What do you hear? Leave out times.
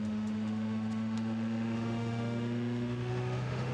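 Opel Speedster's 2.2-litre four-cylinder engine at full throttle, heard from inside the cabin.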